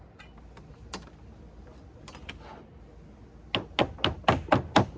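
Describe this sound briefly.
A plastic lead dresser beating the edge of a sheet of code 4 lead on a wooden bench to dress it over.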